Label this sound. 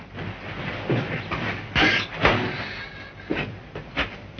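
cabinet drawers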